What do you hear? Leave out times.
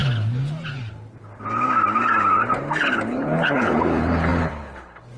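Skoda 105 rally car's engine revving hard under acceleration.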